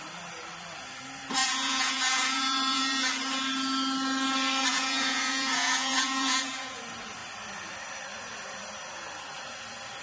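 Five-axis CNC machine's spindle and end mill trimming a vacuum-formed plastic part. A loud, high, multi-toned whine sets in about a second in and lasts about five seconds, then stops, leaving a steady machine hum.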